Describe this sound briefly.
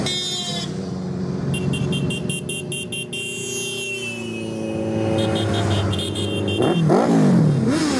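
A stream of motorcycles riding past one after another, engines running.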